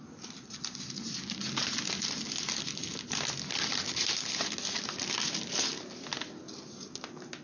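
Dry crinkling and rustling as hands handle pressed, dried celosia leaves and the sheets they were kept in. The crackles come thick and irregular for most of the time, then thin out and go quieter near the end.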